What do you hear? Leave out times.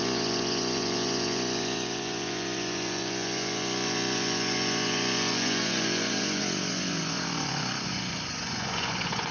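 Open scroll compressor with its shell top removed, run on a variable-speed drive.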